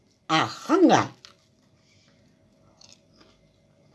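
A woman's short drawn-out vocal sound about half a second in, then a few faint crunches near the end from a crisp, freshly fried breaded tuna croquette.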